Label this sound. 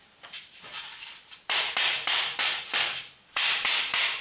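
knocking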